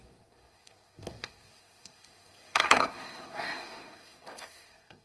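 Heavy-duty screwdriver levering a cured silicone mould loose inside a steel vulcanising mould can: metal knocking and scraping against the can, with a loud sharp double knock about two and a half seconds in followed by a brief rasp.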